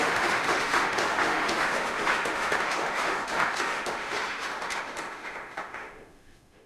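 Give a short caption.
Audience applauding, many hands clapping together.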